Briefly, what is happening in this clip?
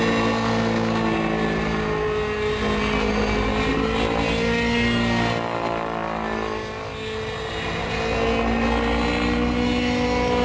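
JR Vibe 90 radio-controlled model helicopter's nitro engine and rotors running with a steady, high-pitched whine while it hovers.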